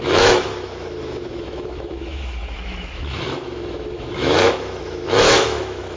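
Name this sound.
car engine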